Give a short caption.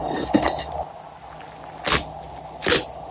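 Hands squeezing, pressing and stretching glossy slime, giving off irregular sharp sticky pops and clicks.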